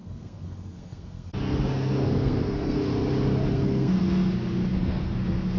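Boat outboard motor: first a low steady hum, then about a second in it jumps to a loud steady drone as the boat runs at speed, with rushing wind and water. The engine note changes about three and a half seconds in.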